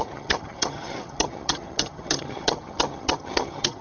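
Hatchet chopping off the excess stick ends of a juniper bath broom's handle: quick, sharp blows, about three a second.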